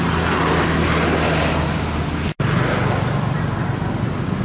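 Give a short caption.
Steady low engine hum, as of a motor vehicle running, under outdoor background noise.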